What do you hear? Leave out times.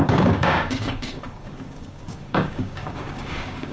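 Tools and fittings clattering and knocking against a plywood workbench as they are picked up and moved.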